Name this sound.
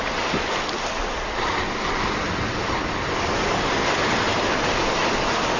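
wind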